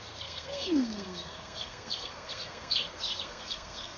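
Small birds chirping rapidly and repeatedly in short high notes, with a short falling whine about a second in.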